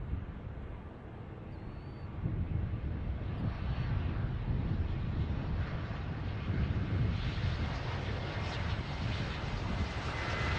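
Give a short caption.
Airbus A320-200's twin IAE V2500 turbofans on a landing approach, passing close by.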